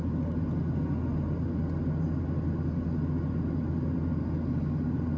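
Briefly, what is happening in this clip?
Steady cabin drone of a jet airliner in cruise, heard inside the cabin beside the engine: an even, constant rumble with a few steady hums in it.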